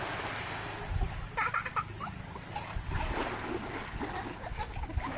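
Small waves washing up onto a muddy shore and splashing around children sitting in the shallows, with a child's voice heard briefly about one and a half seconds in.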